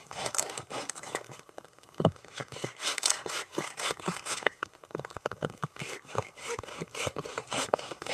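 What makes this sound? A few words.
hand saw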